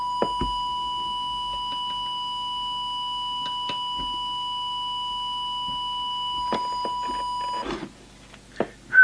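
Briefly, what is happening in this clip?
A steady whistle-like test tone from a small audio oscillator held to a CB radio's microphone, modulating the transmitter while its FM deviation trimmer is turned.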